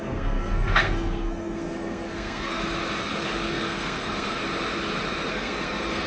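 Battery swap station machinery working under the car, heard from inside the cabin as it brings a new battery on its conveyor to fit it. A low rumble with a single knock about a second in gives way to a steady electric motor whine from about two and a half seconds on.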